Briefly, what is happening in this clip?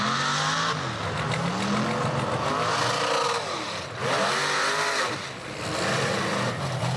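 Chevy mega truck's engine revving hard up and down, over and over, as it spins its huge tyres through mud.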